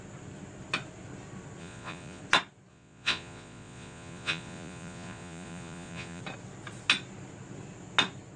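Wooden rolling pin knocking and clacking against a marble slab as dough wrappers are rolled out: sharp single knocks every second or so, the loudest about two and a half seconds in, over a steady low hum.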